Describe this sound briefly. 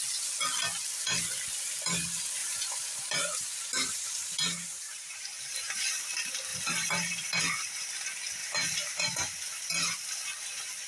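Sliced bitter gourd sizzling as it fries in hot oil in a metal kadai.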